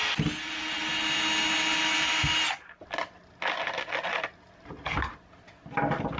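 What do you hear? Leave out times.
Cordless drill-driver running, backing out the housing screws of a belt sander.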